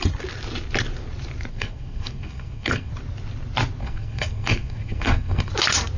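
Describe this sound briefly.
Hands pressing and stretching slime mixed with foam beads and pom-poms, making sharp pops and crackles. A few loud separate pops come first.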